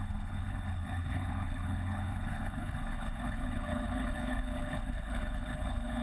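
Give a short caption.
BMW K75 motorcycle's inline three-cylinder engine running under way.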